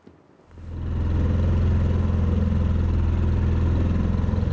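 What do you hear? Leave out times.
Inflatable dinghy's outboard motor running steadily under way, heard close from on board.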